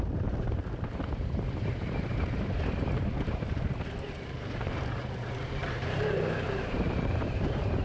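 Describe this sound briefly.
Kawasaki Versys 650 parallel-twin engine running under way on a gravel trail, with heavy wind noise on the microphone.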